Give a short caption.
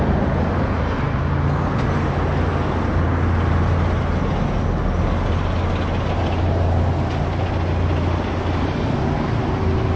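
Diesel engines of heavy trucks driving slowly past in a line of traffic, a steady low drone.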